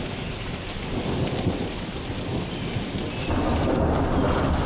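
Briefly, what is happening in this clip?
Steady rain hiss.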